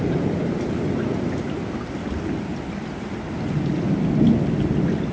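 Rolling thunder rumbling over steady rain. The rumble swells just as it begins and again about three and a half to four and a half seconds in.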